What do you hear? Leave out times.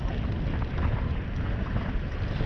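Wind rumbling on the action camera's microphone together with tyre noise from a bicycle rolling along a paved trail, with a few sharp clicks and rattles from the bike.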